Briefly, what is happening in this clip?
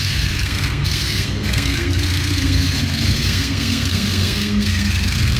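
A small robot car's geared motors whirring as it drives and turns, the gear whine cutting out briefly several times as it stops and starts.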